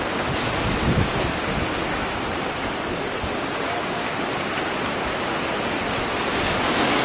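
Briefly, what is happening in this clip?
Pacific surf surging into a narrow rock gorge, a continuous rush of churning water.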